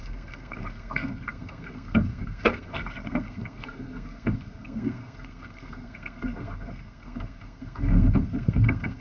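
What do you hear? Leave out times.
Water sloshing and splashing against a sea kayak's hull as it is paddled along, with several louder splashes at irregular intervals.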